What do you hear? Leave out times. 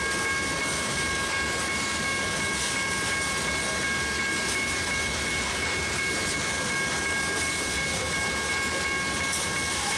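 Loaded coal hopper cars rolling past, a loud steady rumble and clatter of steel wheels on rail.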